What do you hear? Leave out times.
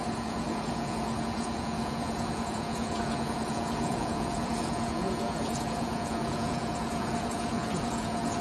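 CNC lathe running, its spindle turning a metal bar in the chuck while a turret tool cuts it with coolant spraying.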